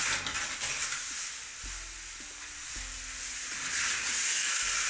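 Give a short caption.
Long wooden straightedge scraped across freshly applied wet cement plaster on a brick wall, levelling it off.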